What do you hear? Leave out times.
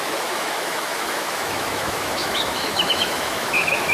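Steady rain falling on leaves, an even hiss throughout.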